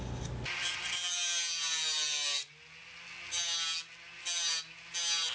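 Flex-shaft rotary tool with a small cutting disc running. It gives one longer run with its whine sliding in pitch, then three short bursts.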